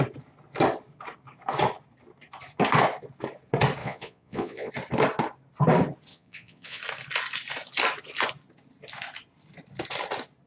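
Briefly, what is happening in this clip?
Panini Contenders hockey card packs being torn open and their wrappers crinkled, with cards shuffled in the hands: a long run of short, irregular rips and rustles.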